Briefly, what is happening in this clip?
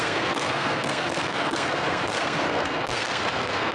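Daytime fireworks barrage: a dense, unbroken run of firework bangs and crackling reports from shells bursting in the sky.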